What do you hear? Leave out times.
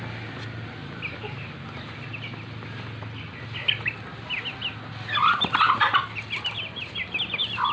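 White Muscovy ducks pecking feed grain off a concrete floor, a quick patter of bill taps, with a chicken clucking now and then.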